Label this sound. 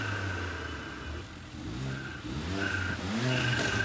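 car engine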